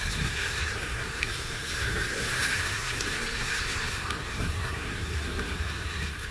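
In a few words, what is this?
river rapids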